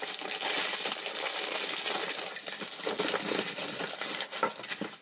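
A bag crinkling and rustling as it is handled and things are packed into it, dying away near the end.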